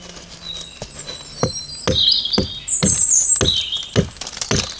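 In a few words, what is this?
hatchet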